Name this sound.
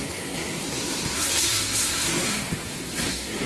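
factory machinery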